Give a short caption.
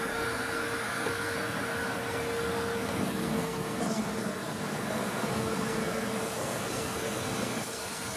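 A Hoover Self Propelled WindTunnel Ultra upright vacuum cleaner running steadily, with a constant motor whine over the rush of airflow.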